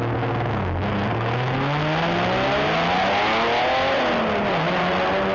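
Race car engines running as cars roll along the pit lane one after another: a Porsche 911 Cup car goes by close, then BMW touring cars follow. Several engine notes overlap, rising and falling in pitch as they pass.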